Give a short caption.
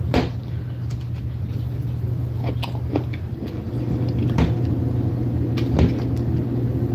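Close-miked mouth sounds of someone eating: biting and chewing food from a steak and vegetable foil pack.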